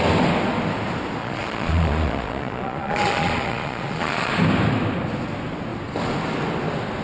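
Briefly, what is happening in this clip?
Ice hockey rink ambience during play.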